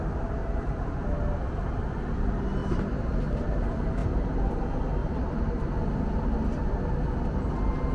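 Steady cabin noise of a jet airliner in flight: an even rush of engines and airflow, strongest in the low range.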